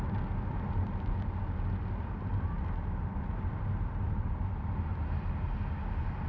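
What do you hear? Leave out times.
Car driving through city streets: a steady low rumble of engine and tyre noise on a rainy-day road.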